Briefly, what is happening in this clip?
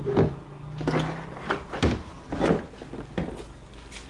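Plastic drawer-cabinet parts being handled and fitted together.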